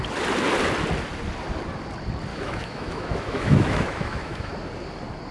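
Small waves washing in over a pebble shore, the wash swelling about half a second in and again around three and a half seconds in.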